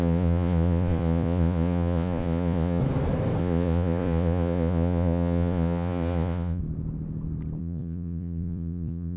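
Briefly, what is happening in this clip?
Ship's diesel engine running with a steady drone over water and wind noise.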